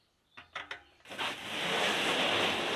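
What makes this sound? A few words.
sack dragging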